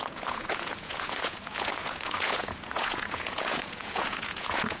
001 - Footsteps On Gravel B
Field-Recording, Footsteps, Rocks, Gravel, Walking, Foley